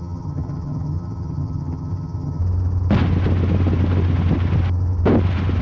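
Safari 500 helicopter's engine and rotor droning steadily in cruising flight, heard from the open cockpit, with two sharp pops about two seconds apart.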